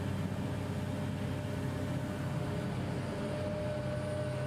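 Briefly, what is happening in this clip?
Diesel engine of a John Deere 764 rubber-tracked dozer running steadily as it pushes and spreads gravel with its blade.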